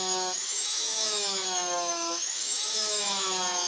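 Handheld rotary tool spinning a Kutzall carbide burr against a wooden block: a steady motor whine with a rasp from the cutting, its pitch dipping and recovering a few times as the burr is worked across the wood with very little pressure.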